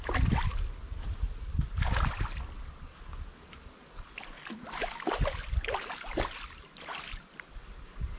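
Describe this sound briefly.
Someone wading through a shallow stream: water sloshing and splashing around the legs at irregular moments. A low, uneven rumble of wind runs on the microphone underneath.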